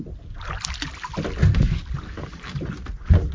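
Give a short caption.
Sounds aboard a small open fishing boat on the drift: water against the hull and a low wind rumble on the microphone.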